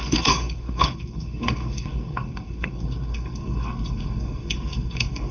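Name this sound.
dishes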